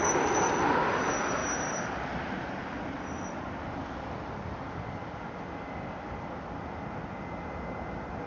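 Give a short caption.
Jet engines of an Airbus A320 taxiing at idle.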